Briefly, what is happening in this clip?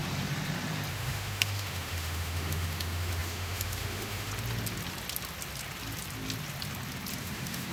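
Steady rain falling on bare dirt ground and scrub.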